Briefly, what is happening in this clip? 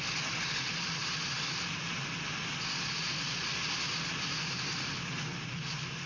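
A car driving at steady speed: a constant low engine hum under tyre and wind noise.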